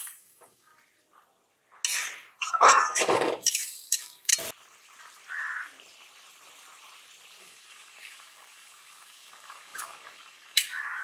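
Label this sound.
stirring wok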